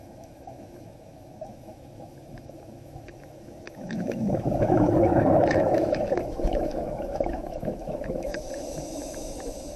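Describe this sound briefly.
Scuba diver breathing through a regulator underwater.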